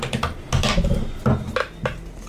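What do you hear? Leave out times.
Hands fitting the cap of a 3D-printed plastic case onto its base and pressing it shut.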